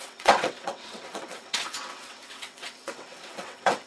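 A computer keyboard being typed on hard and fast: irregular clacking of keys, with a few louder strikes.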